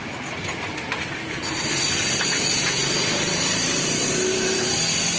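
A motor engine running steadily, with a high hiss joining and the sound getting a little louder about one and a half seconds in.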